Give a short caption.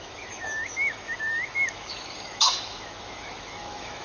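Small birds chirping and singing in the background.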